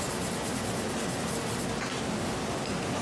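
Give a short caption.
Staedtler Ergosoft colored pencil shading lightly on cardstock: a soft, steady scratching of the pencil lead against the paper.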